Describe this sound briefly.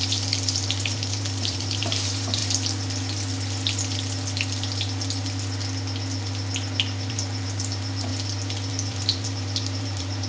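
Whole spices (dried red chilli, cumin seeds and whole garam masala) sizzling in hot refined oil in a metal kadai.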